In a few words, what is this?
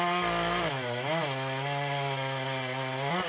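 engine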